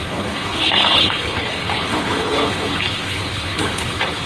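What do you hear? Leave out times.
A steel slotted spoon clinking against a nonstick frying pan while fried chicken pakodi is lifted out of hot oil.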